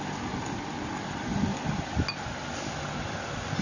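Steady hum of a running fan in a room, with two faint clinks of steel tableware, about two seconds in and near the end.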